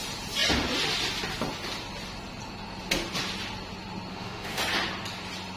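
Fish-cutting knife and hands working a whole tuna on a cutting board: a few short scraping and knocking noises, about half a second in, a sharper one past the middle, and two more near the end, over a steady low hum.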